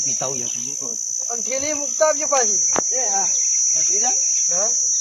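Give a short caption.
Insects chirring in a steady high-pitched drone that does not let up, under men's voices talking.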